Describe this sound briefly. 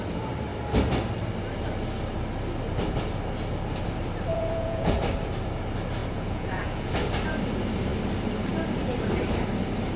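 Mizushima Rinkai Railway MRT300 diesel railcar running along the line, a steady engine and running noise with irregular sharp clicks from the wheels.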